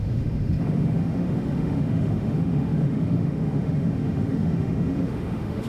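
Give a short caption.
Jet airliner engines at takeoff power, heard inside the cabin as a loud, steady rumble with a faint steady whine through the takeoff roll and climb-out.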